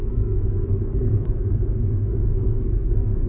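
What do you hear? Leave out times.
Steady low rumble of a car's engine and tyres on the road, heard from inside the cabin while driving at a steady pace.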